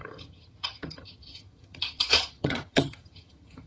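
Irregular light clicks and taps of wooden pencils being handled, knocking against each other and set down on a sketchbook, with a couple of heavier knocks about three seconds in.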